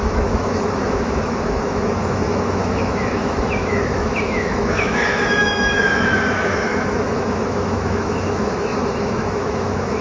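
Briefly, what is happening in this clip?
Steady hum of a honeybee swarm flying around the hive as it is shaken from a branch into the box.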